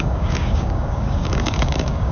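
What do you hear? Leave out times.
A black leopard tearing and chewing at long grass: faint scattered crackles and rustles over a steady low rumble.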